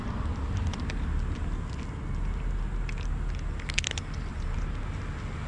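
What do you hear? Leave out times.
Cat chewing dry kibble close up, with scattered sharp crunches, over a steady low rumble.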